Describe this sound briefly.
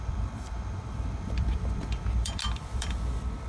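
Scattered sharp metallic clinks and clanks of a torque wrench and socket against the engine's valve train as an injector hold-down bolt is being tightened.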